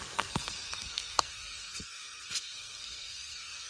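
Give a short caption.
Compressed air hissing steadily through an air hose into a flat car tire as it is inflated.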